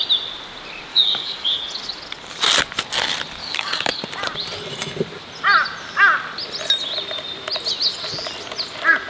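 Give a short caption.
Wild birds singing and calling, with short chirps and repeated call phrases throughout.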